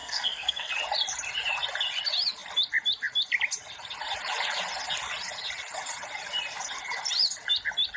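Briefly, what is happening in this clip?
A chorus of songbirds singing and chirping over a steady hiss, with several quick rattling trills.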